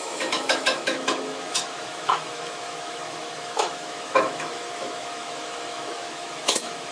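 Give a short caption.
Light wooden clicks and knocks as small pieces of pine, a thin triangle and short dowel pins, are handled and set down on a pine tabletop.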